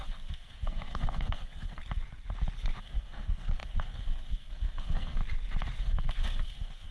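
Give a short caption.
Specialized Turbo Levo electric mountain bike descending a rough, muddy forest trail at speed. Dense, irregular knocks and rattles come from the bike over ruts and roots, over a steady low rumble.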